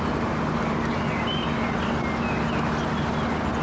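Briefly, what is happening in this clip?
Steady low hum of idling truck engines, with birds chirping now and then above it.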